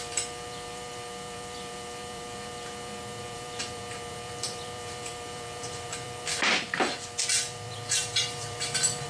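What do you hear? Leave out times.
Sharp metal clicks and clinks of screws, T-slot nuts and parts being handled and fitted loosely to a CNC router kit's frame.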